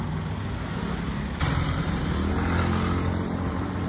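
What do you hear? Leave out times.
Road traffic with car engines passing close by, a loud steady street din. The sound changes abruptly several times where short clips are cut together.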